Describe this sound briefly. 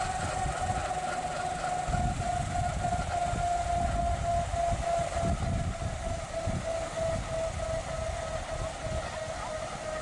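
Fairchild-Hiller FH1100 helicopter's Allison 250 turboshaft winding down during engine shutdown: a whine that slowly falls in pitch as the rotors slow, over an uneven low rumble.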